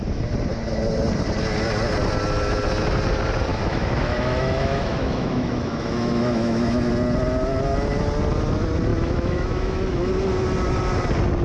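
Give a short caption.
A 23 hp go-kart engine running hard, its pitch climbing under throttle and dropping off again several times as the kart laps, over a steady rumble of wind on the microphone.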